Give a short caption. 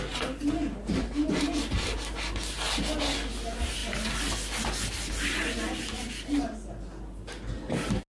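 A squeegee rubbing and scraping over self-adhesive contact film as it is smoothed onto a tabletop, with scattered knocks and taps from the tool and hands on the table.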